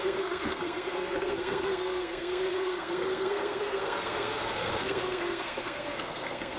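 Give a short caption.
Stock Surron X electric dirt bike riding a dirt trail.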